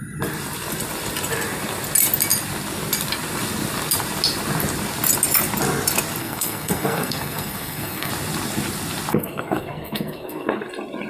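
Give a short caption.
Bread slices frying in hot oil in a steel pan.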